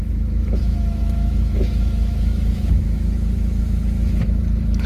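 Opel A20NFT 2.0 turbo four-cylinder petrol engine idling steadily with an even low rumble.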